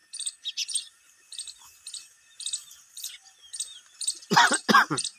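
Small bird chirping in a steady series of short, high chirps, two or three a second. About four and a half seconds in come two louder, harsher calls about half a second apart.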